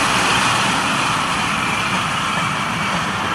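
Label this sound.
diesel locomotive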